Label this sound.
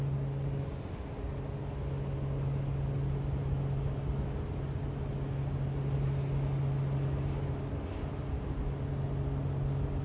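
ship engine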